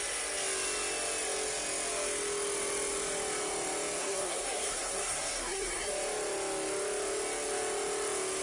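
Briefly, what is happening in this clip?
Dekton CS2800CR belt-driven chop saw, its 355 mm abrasive cut-off wheel grinding through thick steel section, a loud steady grinding whine.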